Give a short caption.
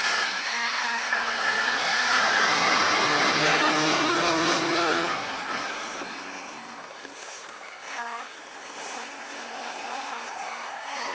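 Rally car engines at high revs on a snow stage. One car's engine climbs in pitch and loudness.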